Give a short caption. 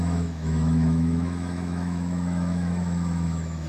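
Heavy Mitsubishi Fuso truck diesel engine working hard with a loaded palm-fruit truck stuck in deep mud on a climb.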